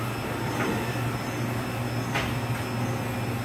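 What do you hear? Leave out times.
Kuraki KV-700 CNC vertical milling machine running a cut.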